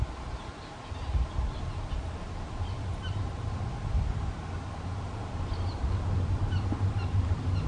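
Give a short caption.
Outdoor ambience of scattered short, high bird chirps over an uneven low rumble of wind and handling noise on the microphone, with a faint steady hum underneath.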